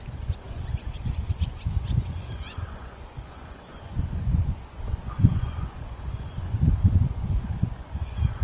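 Wind buffeting the microphone in gusts, with faint, scattered bird calls in the distance: a few high chirps near the start and some lower, honk-like calls later on.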